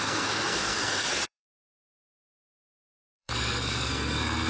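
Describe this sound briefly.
4WD engines driving hard through deep mud, with mud and water churning and splashing around the tyres: first a Nissan Patrol.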